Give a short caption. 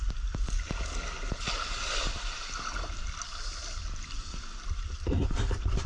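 River water splashing and sloshing as a person wades through it, with a low rumble underneath.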